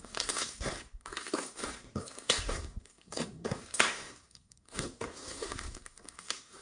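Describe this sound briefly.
Glossy slime mixed with foam beads being squeezed and kneaded by hand: irregular sticky crackling, squishing and crunching.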